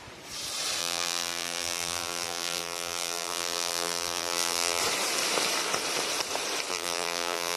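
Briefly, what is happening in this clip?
Marinated fish pieces deep-frying in hot oil in an iron kadai.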